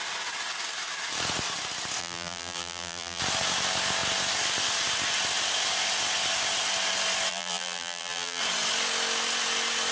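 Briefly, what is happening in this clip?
Handheld electric drill running under load as it drills, with a steady motor whine.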